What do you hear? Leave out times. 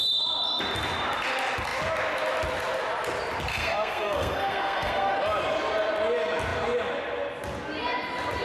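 Basketball bouncing on a gym floor, with players' voices and footsteps in a large hall.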